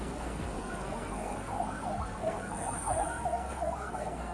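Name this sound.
siren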